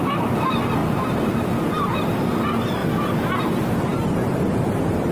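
Gulls calling in short repeated cries over a steady wash of surf. The cries stop about two-thirds of the way through, leaving the sound of the waves.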